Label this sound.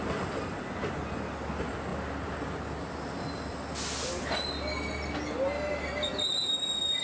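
passenger train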